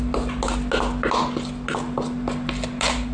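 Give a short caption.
Wooden spoon scraping and tapping against plastic mixing bowls as chopped parsley is scraped from one bowl into another: irregular light knocks, over a steady low hum.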